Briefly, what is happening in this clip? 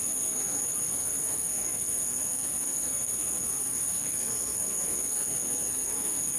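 A steady insect chorus: an unbroken high-pitched drone on two even tones.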